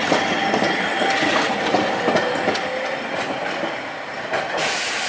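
A Hankai Tramway streetcar, car 705, passing close by on street-running track: its wheels click over rail joints while a steady whine carries under them. A short burst of hiss comes near the end.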